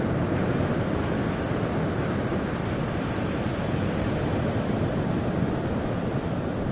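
Steady wash of sea surf breaking on the beach, with some wind.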